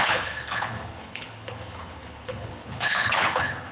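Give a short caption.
A cocktail being made: glass bottles and metal shaker tins clink and knock in a few separate bursts as spirits are poured.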